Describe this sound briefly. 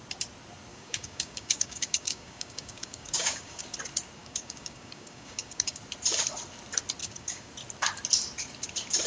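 Typing on a computer keyboard: irregular runs of quick keystroke clicks.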